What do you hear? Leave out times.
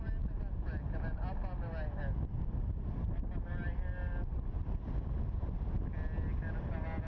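Airflow buffeting the microphone of a camera flying under a paraglider, a loud steady low rumble, with brief faint warbling tones coming and going over it.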